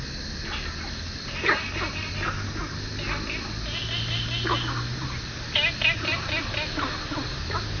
Frogs sound
Binaural recordings
Sony PCM D100+ Soundman OKM II
Puli Township, 桃米巷29-6號, 29 April 2015